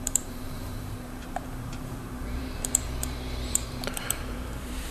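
Several faint, sharp clicks at a computer, from mouse and keyboard use, coming irregularly, over a faint steady hum.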